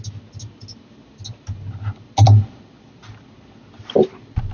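Scattered clicks of a computer mouse and keyboard keys while a command is copied and pasted. A few light clicks come in the first two seconds, then a louder knock about two and a half seconds in and another just after four seconds.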